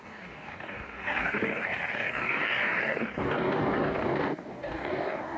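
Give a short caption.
Engines of heavy construction machinery running loud, the sound changing abruptly several times as one machine gives way to another.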